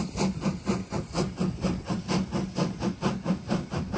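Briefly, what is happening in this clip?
1887 Lancashire & Yorkshire Railway Class 25 steam locomotive No. 52044 working under steam.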